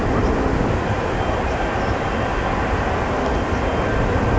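Jet airliner engines running at taxi power, heard at a distance as a steady low noise with a faint whine.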